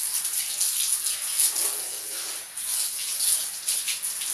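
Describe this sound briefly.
Water from a garden hose spraying and spattering irregularly onto a wire-mesh rack and the concrete floor beneath it, rinsing dye off the rack.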